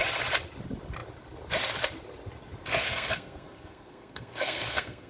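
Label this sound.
cordless drill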